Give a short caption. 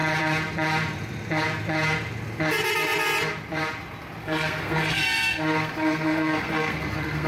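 Trucks in a vehicle procession passing and sounding their horns, long held blasts over engine noise.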